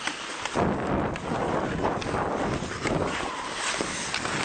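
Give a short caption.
Hockey skates scraping and carving on the ice with rushing noise, broken by sharp clacks of a stick on the puck and ice.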